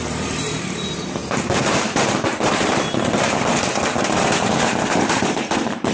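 A string of firecrackers going off: a rapid, unbroken crackle of sharp bangs that starts about one and a half seconds in, runs for about five seconds, and stops just before the end.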